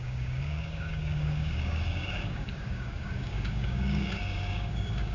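Lifted two-door Jeep Cherokee XJ rock crawler's engine running under throttle as it crawls over rocks, its pitch stepping up about half a second in and rising again near the middle, with a few sharp clicks.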